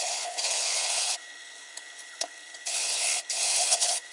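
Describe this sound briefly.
A bowl gouge cutting the inside of a spinning bowl of green, wet black walnut on a wood lathe.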